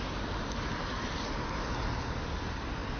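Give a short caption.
Steady city traffic noise from vehicles on rain-wet roads.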